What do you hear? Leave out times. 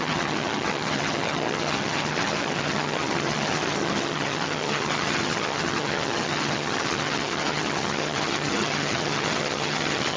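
Waterfall cascading through a narrow rocky gorge: a loud, steady, even rush of water.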